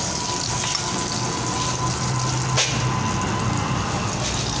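Spiced eggplant slices sizzling in hot refined oil in a kadhai as they are turned over: a steady frying hiss, with one sharp knock a little under three seconds in.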